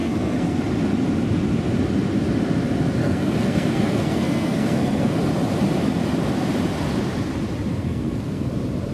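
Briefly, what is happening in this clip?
Ocean surf breaking and washing up a sandy shore, a steady rush of water, with wind buffeting the microphone.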